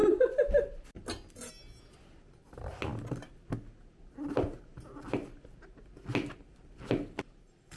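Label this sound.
knife chopping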